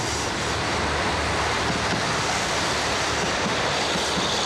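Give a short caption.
Diesel train at a station.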